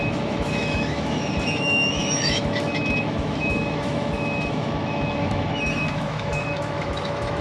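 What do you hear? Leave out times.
Link-Belt 330 diesel excavator running under load as it lifts and carries a heavy oak trunk, with a steady hydraulic whine over the engine and scattered sharp clanks and knocks.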